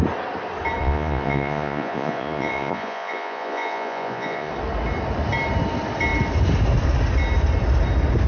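Wind buffeting the microphone in gusts, strongest right at the start and through the second half, with faint, short, high chime-like tones ringing at irregular intervals.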